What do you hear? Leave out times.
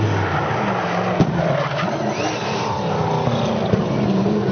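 Saloon race car engines running hard at speed, several at once, their pitches rising and falling as the drivers accelerate and lift through the turns.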